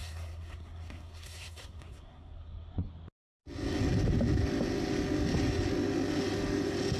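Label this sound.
bench grinder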